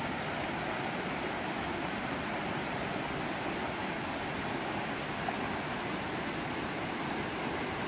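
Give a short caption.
Mountain creek water cascading over rock ledges and small waterfalls: a steady, full rush of white water.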